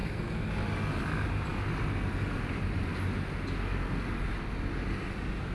Sec., Zhongxing Rd., 五結鄉四結村 - At railroad crossing
At railroad crossing, Traffic Sound, Trains traveling through
Sony PCM D50+ Soundman OKM II